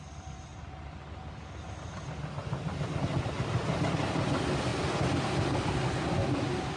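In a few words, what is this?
train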